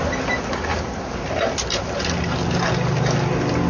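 A jeepney's engine idling: a low steady hum that grows a little stronger about halfway through, with a few short clicks and knocks.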